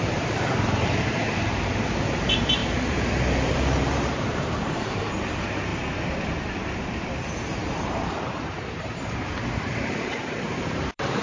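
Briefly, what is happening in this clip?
Road traffic noise: a steady mix of vehicle engines running and passing.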